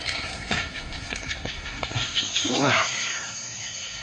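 Handling noise of a fish being put into a wire-framed mesh keep net: light clicks, ticks and rustles over a steady high insect drone. About two and a half seconds in comes the loudest sound, a short falling sweep from high to low.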